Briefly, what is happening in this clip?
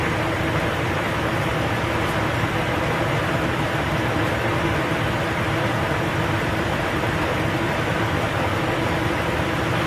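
A 2005 Dodge Ram's 5.7-litre Hemi V8 idling steadily while the steering is turned back and forth to bleed air from a newly replaced power steering pump.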